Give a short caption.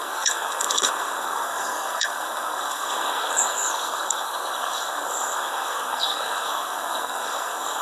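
Grey-headed woodpecker pecking at a fat ball on a feeder.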